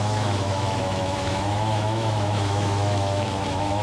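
Two-stroke Echo SRM-225 string trimmer running steadily while cutting overgrown grass. Its whine wavers slightly in pitch as the spinning line meets the grass.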